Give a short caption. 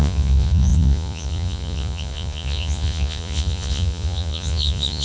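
Small birds chirping.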